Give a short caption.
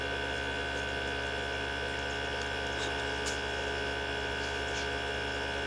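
Mini benchtop centrifuge running at a constant speed with tubes of cow blood: a steady motor hum with several fixed whining tones that never changes.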